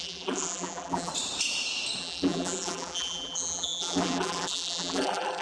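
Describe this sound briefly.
Squash rally.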